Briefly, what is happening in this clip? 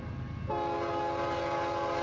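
Air horn of an approaching BNSF diesel freight locomotive sounding the grade-crossing signal.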